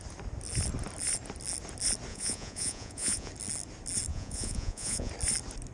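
Spinning reel cranked under the load of a hooked king salmon, its gears clicking in short regular bursts about three times a second.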